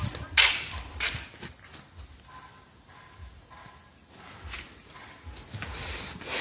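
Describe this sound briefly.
Irregular knocks, clicks and rustles from a handheld phone being carried around.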